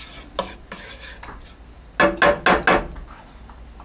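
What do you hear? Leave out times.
Wooden spatula stirring and scraping melting brown sugar and oil in a metal pan.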